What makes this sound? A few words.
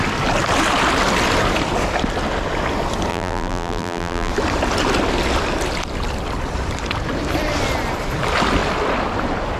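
river water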